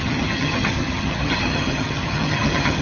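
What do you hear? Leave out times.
A freight train of hopper wagons rolling past close by, a steady heavy rumble of wheels on rail with sharp clicks as the wheels cross rail joints.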